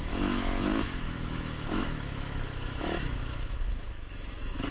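Dirt bike engine revving in short bursts as the throttle is opened and closed, with a quick rise about half a second in and another near three seconds. It settles to a steadier note near the end.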